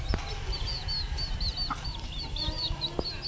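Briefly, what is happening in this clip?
Chicken chicks peeping over and over in short, high, falling notes, with hens clucking now and then, over a steady low rumble.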